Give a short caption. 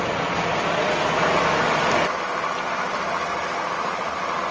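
Outboard motor running at low speed with a rush of water.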